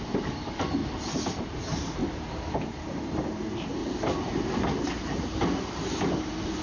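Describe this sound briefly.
Class 313 electric multiple unit pulling away, with steady low tones from its motors under irregular clicking and clattering of wheels over rail joints and points.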